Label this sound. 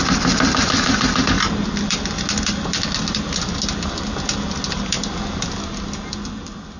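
plastic tray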